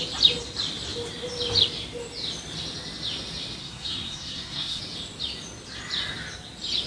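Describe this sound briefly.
Dawn birdsong: many small birds chirping and singing in quick high notes throughout.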